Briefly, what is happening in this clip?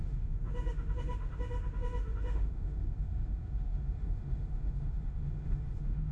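Car cabin rumble of engine and tyres while driving.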